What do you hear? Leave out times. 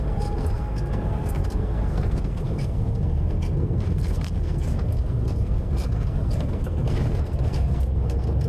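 Motor vehicle driving over a rough, rail-laid dirt track.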